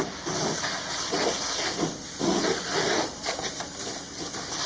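Fire hose water jet hitting a burning car: a steady hiss with irregular louder surges as the spray strikes the flames and hot metal.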